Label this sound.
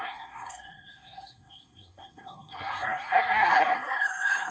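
rooster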